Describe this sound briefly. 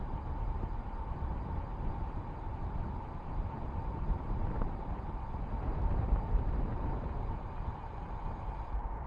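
Wind rushing over the microphone and tyre noise from a road bike coasting downhill, with a steady mid-pitched whine throughout.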